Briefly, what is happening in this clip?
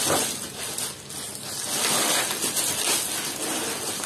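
Bubble wrap and cardboard packing being handled: irregular rustling and crinkling with a few sharper crackles.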